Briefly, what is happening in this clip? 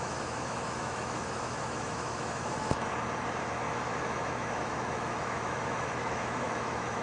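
Fire engine's diesel engine idling steadily with a low hum.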